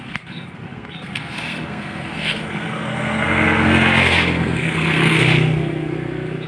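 Motorcycle engines passing close on the road: the engine noise builds, is loudest about four seconds in, swells again about a second and a half later, then fades. A single sharp knock sounds just under half a second in.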